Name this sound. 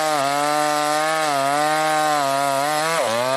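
chainsaw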